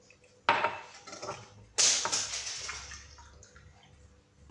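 Water poured from a glass splashing into a stainless steel saucepan of sugar to make sugar syrup. Two sudden splashes, about a second and two seconds in, each trailing off over about a second; the second is louder.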